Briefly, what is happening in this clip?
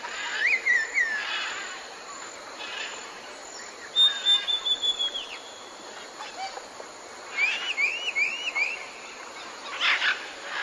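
Wild birds chirping and calling: short whistled notes that slide up and down.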